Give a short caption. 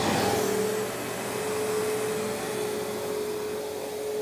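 Bissell CleanView 8975 upright vacuum running as it is pushed back and forth over carpet, its motor giving a steady whine under the rush of air and brushroll on the pile.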